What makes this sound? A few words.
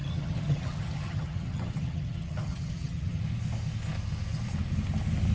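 truck engine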